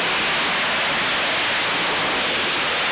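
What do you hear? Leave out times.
Freezing rain falling in an ice storm, a loud, steady hiss that does not let up.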